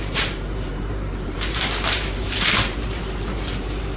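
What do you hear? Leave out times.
Cotton sarees rustling and swishing as they are unfolded, lifted and smoothed flat on a wooden table, in short brushes of sound.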